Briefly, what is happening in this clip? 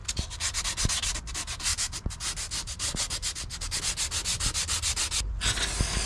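Hand scrubbing on a hard surface.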